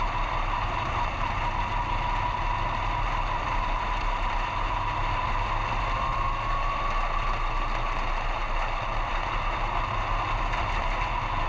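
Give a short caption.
B-Mod dirt-track race car's V8 engine running steadily at low speed, heard from inside the cockpit, with a high whine that slowly rises in pitch.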